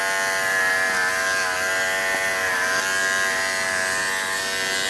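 Cordless pet hair clipper, a Wahl Bravura, running with a steady electric buzz while it trims a Maltese's coat. Its pitch dips slightly a couple of times.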